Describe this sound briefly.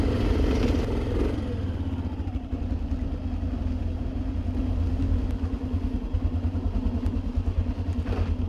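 Trail motorcycle engine running while ridden, heard from the rider's seat, a steady rapid low pulsing with some rise and fall in level.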